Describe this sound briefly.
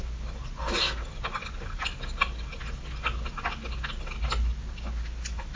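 Close-miked eating of wide flat noodles in chili sauce: wet chewing, slurping and lip smacks.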